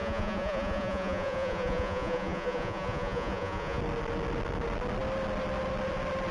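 Eachine Wizard X220 quadcopter's motors and propellers whining steadily in flight, heard from the drone's own camera over a rush of air noise; the pitch wavers slightly with the throttle.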